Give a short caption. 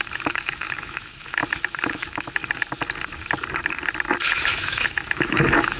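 Skis running through snow with a steady crackling hiss, mixed with wind and rubbing on the handheld camera's microphone; the hiss swells and fades, with a few short knocks.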